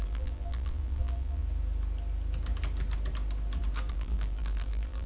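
Keystrokes on a computer keyboard: a scattering of sharp key clicks that grow quicker and denser in the second half, as a username and password are typed at a terminal login, over a low steady hum.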